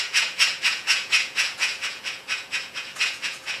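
Steady rhythmic shaker-like rattling, about four shakes a second, light and hissy.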